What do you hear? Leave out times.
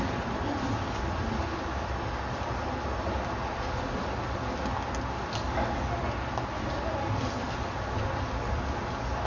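Indistinct voices of children and adults chattering.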